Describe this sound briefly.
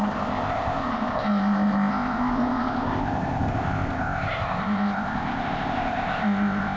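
Car engine revving up and down in repeated climbs while drifting.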